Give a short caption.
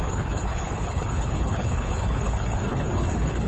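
Steady outdoor background noise.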